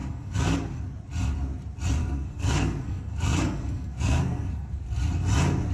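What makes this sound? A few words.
truck engine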